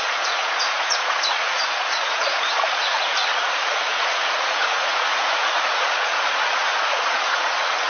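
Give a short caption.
Steady, even hiss of water, with birds chirping in three short runs of quick high notes.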